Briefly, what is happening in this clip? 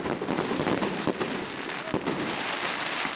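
Fireworks display.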